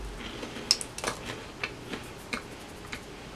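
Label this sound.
chewing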